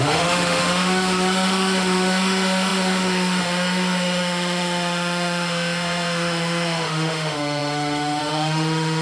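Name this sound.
chainsaw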